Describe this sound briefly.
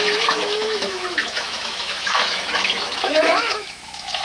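Water running from a bathtub tap into the tub, with a small child's voice over it.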